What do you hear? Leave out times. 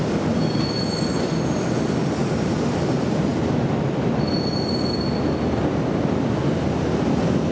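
Sleeper-train coaches of the Hokutosei express rolling along the platform: a steady rumble of steel wheels on rail.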